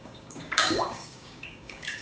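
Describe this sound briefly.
Water splashing and sloshing in a bathtub as a white duck paddles through it, in a few short bursts.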